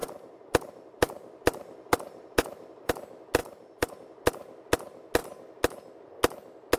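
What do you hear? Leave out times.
Daewoo DR200.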